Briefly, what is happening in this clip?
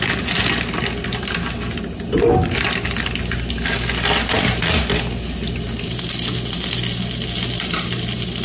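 Kitchen handling sounds: a plastic bag rustling and utensils and bowls clicking.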